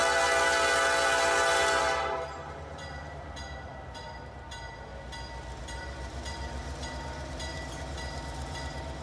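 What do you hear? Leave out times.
EMD GP-7 diesel locomotive approaching with its engine rumbling steadily.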